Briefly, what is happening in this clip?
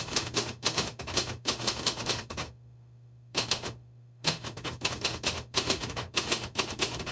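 Fast typing on a Royal Heritage III manual typewriter: quick runs of sharp keystroke clacks as the typebars strike the platen, broken by a few short pauses.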